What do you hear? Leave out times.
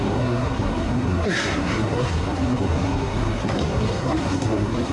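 Steady low rumble and hum of commercial kitchen machinery.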